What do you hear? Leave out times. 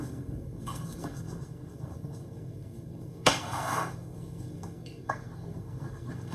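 Knife cutting through the thin pastry layers of unbaked baklava in a round metal baking pan.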